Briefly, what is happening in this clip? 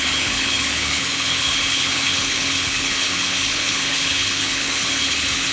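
Zephir countertop blender running at full speed on a thick mixture.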